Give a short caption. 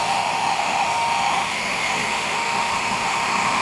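Hair dryer running steadily, its motor giving a steady whine over the rush of blown air, drying a small dog's fur after its bath.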